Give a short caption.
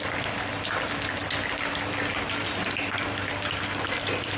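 An egg frying in hot oil in a small non-stick pan.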